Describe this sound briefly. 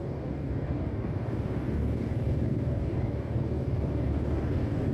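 Steady road traffic noise heard while riding through a city street: a vehicle engine running with a continuous low rumble of tyres and wind, unchanging throughout.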